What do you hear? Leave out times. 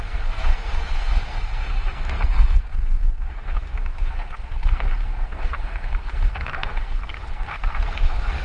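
Mountain bike descending a dry dirt trail at speed: wind buffeting the camera microphone with a deep rumble, over a constant crackle and rattle of tyres on loose dirt and gravel and the bike shaking over the bumps.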